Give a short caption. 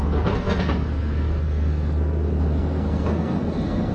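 Volvo excavator running steadily, with a constant low engine hum and frequent metallic clanks and knocks from its tracks and bucket or rake working the trees.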